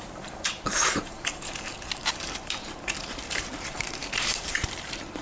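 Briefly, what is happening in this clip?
A person biting into a fresh lettuce wrap and chewing it with the mouth close to the microphone.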